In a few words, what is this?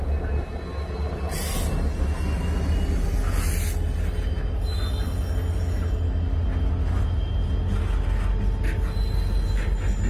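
freight train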